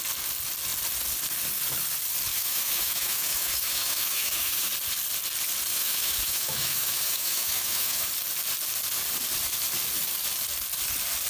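Sliced onions sizzling steadily in hot oil in a metal pan, frying toward light brown. A wooden spoon stirs them, with a few faint scrapes against the pan.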